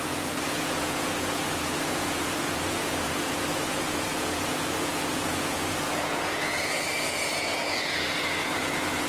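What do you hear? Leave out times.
Steady hiss and hum of aquarium machinery, such as tank filtration pumps and ventilation.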